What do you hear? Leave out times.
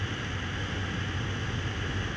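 Steady rush of air buffeting the microphone of a camera worn by a ski-equipped paraglider pilot in flight.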